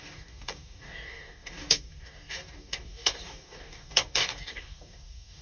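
Scattered light clicks and knocks, about seven of them, from hands working on the power steering line fittings and hoses of a boat engine while it is being taken apart, over a low steady background rumble.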